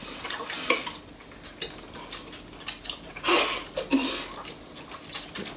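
Hushed room: scattered faint clicks and small handling noises, with brief soft murmurs about three and a half seconds in.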